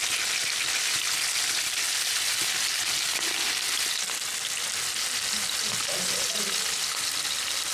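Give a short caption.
Hilsa fish steaks frying in hot oil in an iron pan: a steady sizzle with frequent small pops and crackles.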